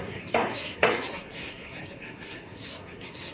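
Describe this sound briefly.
Zebra finch calls: many short, sharp chirps in quick runs.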